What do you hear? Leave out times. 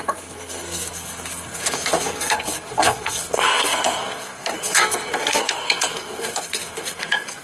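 Irregular small metal clicks, clinks and rattles of hands working a VW Mk2's brake proportioning valve and its bolts into their mounting plate, with a few sharper clanks scattered throughout.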